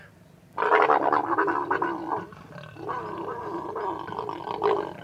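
Leopards growling during mating. Two long, rough, wavering growls: the first begins about half a second in, and the second is a little longer and follows after a short pause.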